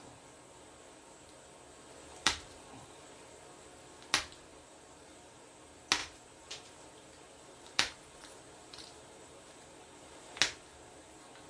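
Stone blade being pressure-flaked with a copper-tipped flaker: five sharp clicks about two seconds apart, each one a flake snapping off the edge.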